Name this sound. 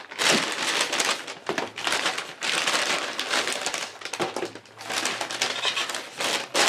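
paper bag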